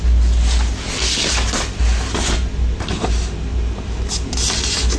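Paper instruction sheet and clear plastic bag rustling in gloved hands, in several short crinkles over a low rumble.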